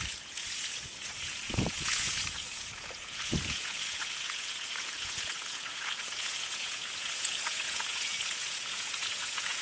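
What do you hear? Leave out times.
Fish frying in hot oil in a pan over a wood fire: steady, dense sizzling and crackling of the oil.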